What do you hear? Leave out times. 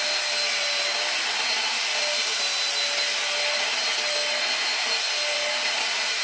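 Upright carpet cleaner running steadily with a constant whine over its rushing suction, as it is pushed back and forth over a rug.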